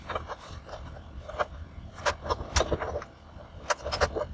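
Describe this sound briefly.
Sped-up handling noise of hands working inside an open computer case: irregular sharp clicks, knocks and light scrapes as connectors are plugged in and a memory card is seated on the main board.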